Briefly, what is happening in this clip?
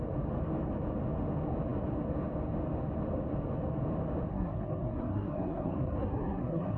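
Steady onboard running noise of a JR 681 series express EMU motor car: wheels rumbling on the rails at an even pace, with no rise or fall in pitch and no change in loudness.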